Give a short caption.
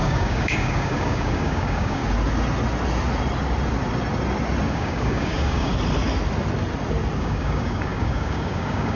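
City street traffic: a steady rumble of passing vehicles.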